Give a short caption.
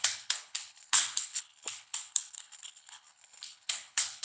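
Oiled palms patting and pressing a thin sheet of dough flat on a marble counter.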